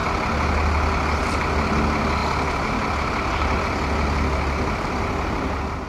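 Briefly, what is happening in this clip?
Burning house timbers crackling and hissing, with scattered sharp pops.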